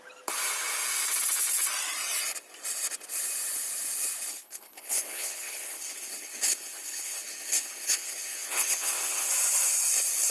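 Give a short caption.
Oxy-fuel torch hissing as its flame works on the steel of a trailer axle mount. The hiss surges louder and breaks off several times.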